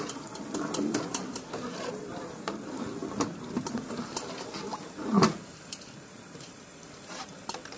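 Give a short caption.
A long-handled flat metal ladle stirring a thick rice sweet in a large aluminium pot. It scrapes along the pot and clicks and knocks against its sides, with several louder knocks, as the mixture is kept moving so it does not stick to the bottom.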